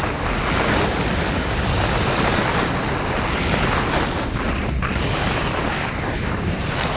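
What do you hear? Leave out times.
Wind rushing and buffeting the microphone of a skier moving fast downhill, with the hiss of skis sliding over hard-packed snow.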